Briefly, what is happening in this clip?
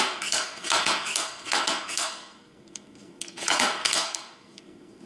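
Rifle parts being worked by hand during disassembly: a quick run of about nine sharp metallic clicks and clacks.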